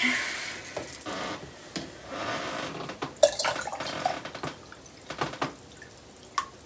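Water dripping and splashing in a bathroom sink, with irregular clicks and small handling noises that thin out toward the end.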